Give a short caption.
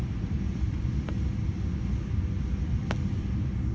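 Steady cabin noise of a Boeing 777-300 airliner on descent, heard from a window seat: a low rumble of engines and airflow with a faint high whine.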